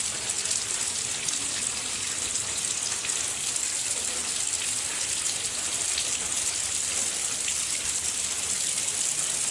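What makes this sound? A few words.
rain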